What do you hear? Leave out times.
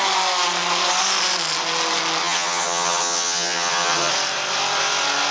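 A field of mini stock race cars running laps on a dirt oval. Several engines rise and fall in pitch together as the cars speed up and lift off through the turns.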